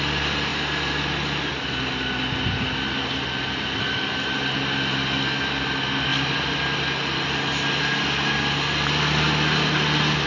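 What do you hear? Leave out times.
Riding rice transplanter's small engine running at a steady speed as the machine plants across a flooded paddy, growing gradually louder as it comes closer.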